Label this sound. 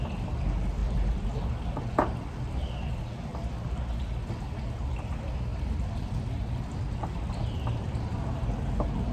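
ambience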